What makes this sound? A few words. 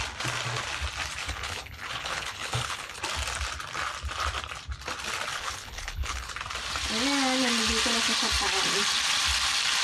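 frying bacon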